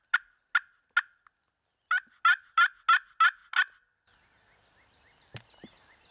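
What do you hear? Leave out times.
Turkey yelping.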